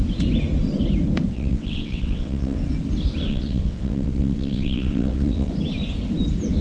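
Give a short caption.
Songbirds chirping in the woods, short calls scattered all through, over a steady low rumble.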